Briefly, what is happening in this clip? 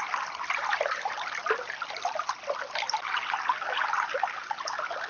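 Low, shallow creek trickling: a steady babble of small, irregular splashes of running water.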